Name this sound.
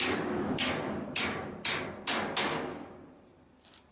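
hammer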